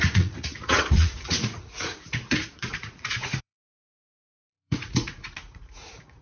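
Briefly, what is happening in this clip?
Excited Shiba Inu jumping and scrabbling on a wooden floor, claws clattering, amid a dense run of clicks and knocks.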